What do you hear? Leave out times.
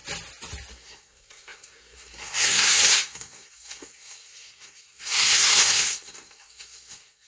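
Newspaper being torn into strips by hand.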